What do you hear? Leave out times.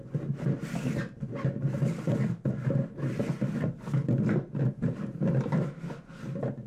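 Giant 3D-printed PLA 2x2 Rubik's cube being turned quickly through a solve. Its large plastic pieces rub, scrape and knock together in irregular runs.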